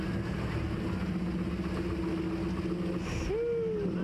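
A sports coupe's engine running at low revs as the car rolls slowly past, with one quick rev blip about three and a half seconds in.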